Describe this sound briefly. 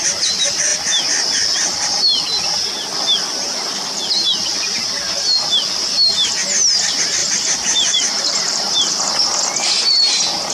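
Male crested bunting singing.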